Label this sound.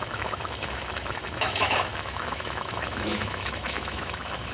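boiling curry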